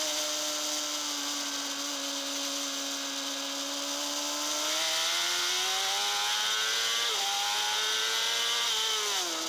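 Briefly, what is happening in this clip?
Honda CBR600RR's inline-four engine at high revs, heard on board at speed over a steady hiss, its pitch dropping and climbing again several times as the throttle is shut for corners and opened on the exits.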